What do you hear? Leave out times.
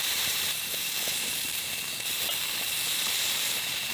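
Beef sizzling on a ribbed grill pan heated by solid fuel.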